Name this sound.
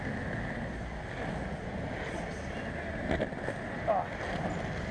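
skateboard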